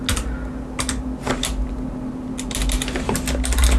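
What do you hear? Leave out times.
Typing on a computer keyboard.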